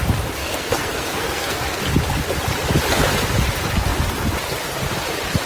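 Running water, with irregular low rumbles underneath.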